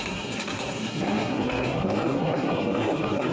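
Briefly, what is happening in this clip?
Local passenger train running along the track, heard from the carriage's open door.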